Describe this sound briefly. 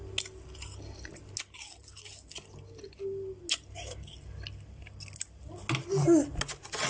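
Metal spatula scraping and stirring loose freezer frost in a plastic bowl: irregular crisp crunches and scrapes, with louder clusters at several points.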